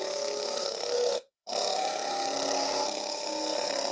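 Small vibration-driven cylinder buzzing as it vibrates along inside a plastic tube, its rubber rings rubbing the tube wall: a dense rough hum with a few tones slowly rising in pitch. The sound cuts off about one and a half seconds in and starts over a moment later as the short clip replays.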